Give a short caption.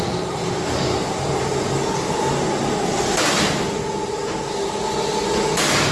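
Ghost-train ride car rattling and rumbling along its track, under a steady hum, with several sharp bangs spread through the ride.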